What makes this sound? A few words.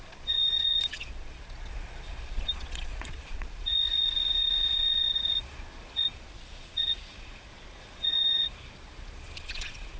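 pinpointer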